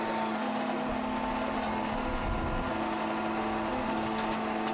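Concrete pump truck's engine and hydraulics running steadily, with a held hum, as its boom unfolds and rises.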